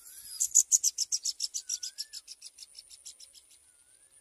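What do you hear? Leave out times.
Bar-winged prinia nestlings begging.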